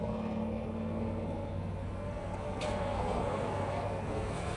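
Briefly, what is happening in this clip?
2008 Chevy Equinox engine idling steadily, the engine a mechanic says has a little misfire and is logging a current crankshaft position sensor fault.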